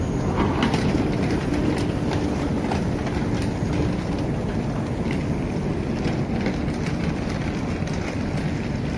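Steady rumbling ambience of an underground railway station concourse, with scattered clicks and knocks from footsteps and wheeled suitcases rolling over the tiled floor, including a louder knock about half a second in.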